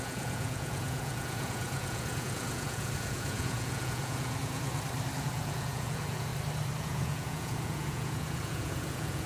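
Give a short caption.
1967 Pontiac Firebird's 326 cubic-inch H.O. V8 idling steadily. It is first heard at the engine bay.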